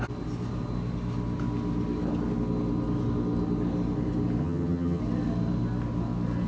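A steady low hum of several held tones, with a faint knock just after the start.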